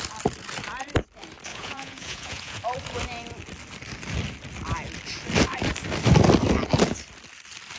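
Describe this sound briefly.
Plastic shipping mailer bag being handled and pulled open by hand.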